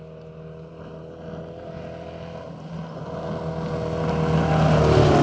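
Rally car engine held at high revs, approaching on a dirt road and passing close by. It grows steadily louder to a peak about five seconds in, with a hiss of gravel and dirt thrown up by the tyres, and its pitch drops as it goes past.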